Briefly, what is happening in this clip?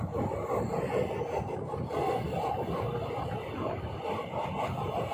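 Train running at speed, a steady loud rumble of wheels on rails heard from on board.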